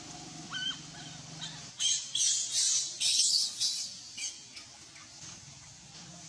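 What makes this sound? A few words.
baby monkey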